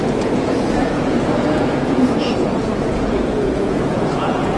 capella sistina, sistine chapel, sixtinsche kapelle